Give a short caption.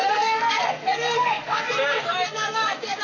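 Several high-pitched girls' voices shouting and calling out over one another, with no clear words, over a faint steady low hum.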